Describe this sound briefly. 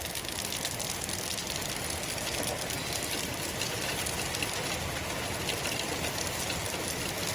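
Heavy rain pouring onto wet paving.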